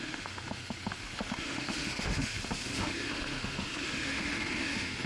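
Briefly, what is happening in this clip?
Yamaha TT-R125 dirt bike's single-cylinder four-stroke engine running under way, revving up and down with the throttle, with frequent clicks and rattles from the bike over rough trail.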